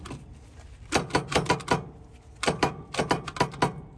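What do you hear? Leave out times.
Steel semi-truck wheel hub clanking and rattling as it is rocked and worked off its axle spindle.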